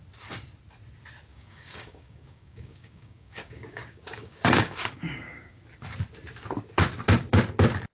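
Small handling clicks, then one sharp knock about four and a half seconds in. Near the end comes a quick, even run of light taps, about five a second: a hand-carved stamp and an Archival ink pad being dabbed together to ink the stamp.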